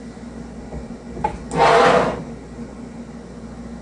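A jar lifter and glass canning jars knocking and scraping inside an aluminum pressure canner: a faint click, then one short scraping rub about two seconds in.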